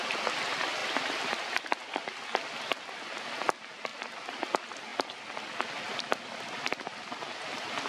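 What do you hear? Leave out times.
Steady rain falling, its level swelling and easing, with many sharp drops ticking close by.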